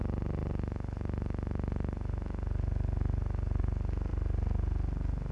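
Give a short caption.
Steady drone of an aircraft's piston engines heard from inside the cabin, the pitch wavering slightly.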